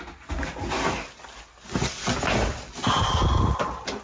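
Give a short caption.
Footsteps and rustling through piled trash and debris.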